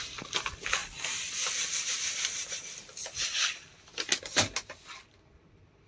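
Paper bag of dry red lentils rustling and rattling as it is handled and lentils are tipped out to bring it down to half a kilo. A few sharp knocks follow about four seconds in as the bag is set back into the steel bowl on the scale.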